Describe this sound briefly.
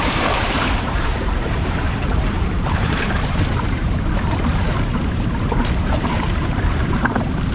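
Steady rush of fast water pouring out below a dam spillway with its gates open, with wind buffeting the microphone as a constant low rumble.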